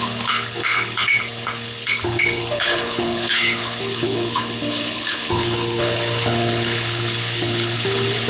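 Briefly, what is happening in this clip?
Chopped onion and garlic sizzling in hot oil in an enamelled cast-iron pot.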